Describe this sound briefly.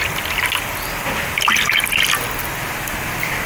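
Spicy seblak broth simmering in a pan, with a handful of small, scattered bubbling pops and blips.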